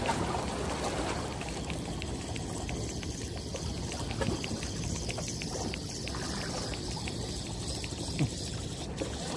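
Spinning reel being wound in, with a quick, regular ticking from the reel that starts about one and a half seconds in and stops near the end. Underneath is a steady wash of wind and sea water lapping at the breakwater.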